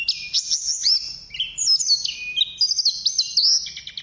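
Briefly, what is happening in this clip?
A caged tledekan pring songbird singing without pause: fast, varied phrases of loud high whistles, slurred notes and rapid trills. A faint low hum runs underneath.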